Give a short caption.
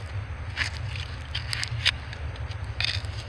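Fingers scraping and digging through gravelly sediment, with irregular clicks of small stones, as a fossil shark tooth is worked loose from the bank. A steady low rumble runs underneath.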